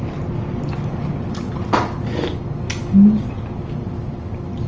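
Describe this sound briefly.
Close-up eating sounds: cold noodles being slurped and chewed, with chopsticks clicking against the bowls.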